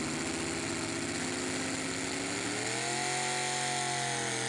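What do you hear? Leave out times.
A vintage Ford pickup's engine runs at high revs under full load as it drags a truck-pulling sled.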